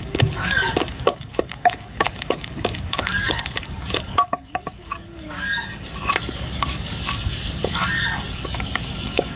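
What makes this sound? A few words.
mortar and pestle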